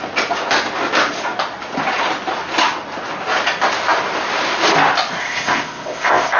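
Cardboard packaging being handled: a white inner box slid out of its cardboard sleeve and opened, with scraping and rustling and a run of small taps and knocks, the sharpest knock near the end.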